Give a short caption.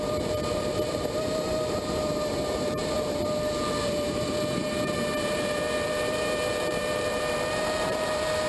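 Flite Test FT210 quadcopter's electric motors and propellers whining steadily in flight, heard from on board, with air rushing past.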